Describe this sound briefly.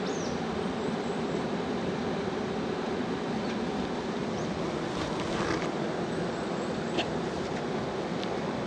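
Steady rush of river current flowing over stones in a shallow mountain stream.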